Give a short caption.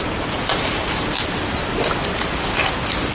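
Paper and card pieces being handled by hand.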